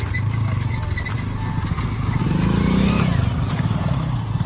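Motorcycles riding up over bare rock, engines revving under load; the engine pitch climbs about halfway through, then holds.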